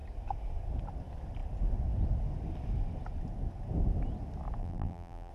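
Wind rumbling unevenly on the microphone aboard a small wooden canoe, with a few light knocks and clicks scattered through.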